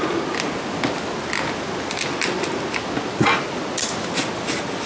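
Small scattered clicks and ticks from a plastic bicycle-reflector bracket being handled and worked with a screwdriver, with a couple of sharper clicks about three and a half and four seconds in.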